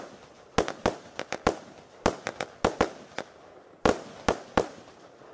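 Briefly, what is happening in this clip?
Jorge Evolution 100-shot, 20 mm firework battery (cake) firing.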